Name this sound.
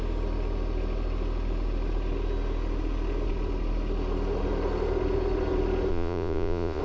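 tractor engine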